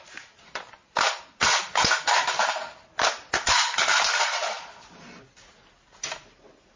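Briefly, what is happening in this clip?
Metal clicks and clatter of a Type 95 (QBZ-95) bullpup rifle being handled as its magazine is pulled out and seated, in repeated bunches with rattling and rustling between them.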